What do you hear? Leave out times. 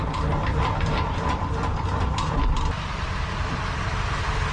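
Toyota Tundra pickup's engine running at low speed, a steady low hum.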